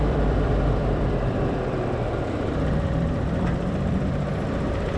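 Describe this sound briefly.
Car engine and road noise while driving, with no speech.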